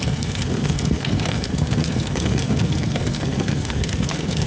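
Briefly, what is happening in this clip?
Wood fire burning in a fireplace: a steady low rush of flames with frequent sharp crackles and pops from the burning logs.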